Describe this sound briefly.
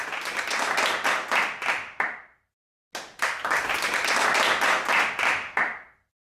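Applause.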